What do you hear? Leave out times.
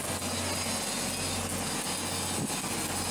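Continuous dense crackling of arc welding over a steady low hum.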